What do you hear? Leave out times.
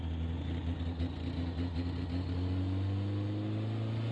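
Turbocharged KA24DE-T 2.4-litre inline-four in a Datsun 510, heard from inside the cabin, accelerating at full throttle.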